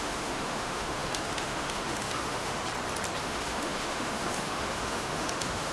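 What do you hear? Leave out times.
Steady rainfall: an even wash of rain with scattered sharp ticks of single drops landing close by.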